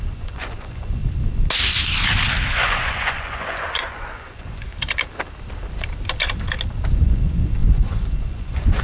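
A single rifle shot from a Ruger American Gen II bolt-action rifle in .223 Remington, about one and a half seconds in, with a long echo dying away. A few seconds later comes a quick run of sharp metallic clicks as the bolt is worked to chamber the next round.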